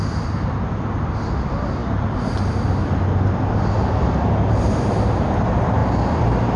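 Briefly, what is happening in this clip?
Steady low rumble of motor traffic.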